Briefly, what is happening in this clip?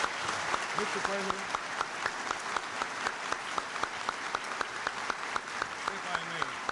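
A large audience applauding at length.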